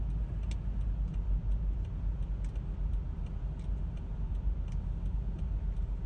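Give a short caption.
Car engine idling, heard inside the cabin as a steady low rumble, with the turn indicator ticking at an even pace for a right turn.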